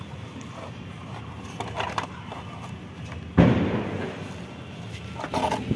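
A plastic toy auto-rickshaw being pushed into a toy truck's cargo bed: a few light clicks, then one loud sudden knock a little over halfway through as it bumps into place, and a few small knocks near the end.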